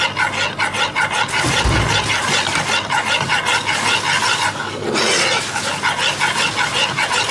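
Spoon stirring thick pumpkin soup in a saucepan, quick rhythmic scraping strokes against the pot, several a second, with one heavy knock about one and a half seconds in.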